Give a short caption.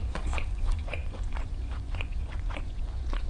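A person chewing and biting food close to the microphone, with many small wet clicks and crunches, during a mukbang meal of steak, eggs and a charred jalapeño.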